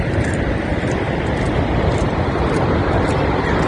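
Steady roar of Horseshoe Falls: a dense, even rushing noise, heaviest in the deep range.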